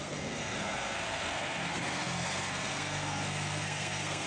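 Kenworth prime mover's diesel engine running as the truck pulls away with a container trailer, its engine note stepping up in pitch about halfway through.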